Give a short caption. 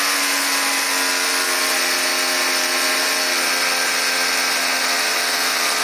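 A 43cc two-stroke brush-cutter engine, the power plant of a model ship, running steadily.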